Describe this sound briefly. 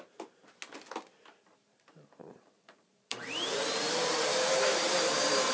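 Hoover Nano Lite 12-amp upright vacuum cleaner.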